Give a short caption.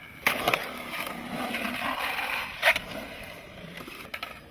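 Skateboard wheels rolling on concrete and paving, with repeated sharp clacks of the board popping and landing during tricks. The sound changes abruptly at several points where separate clips are joined.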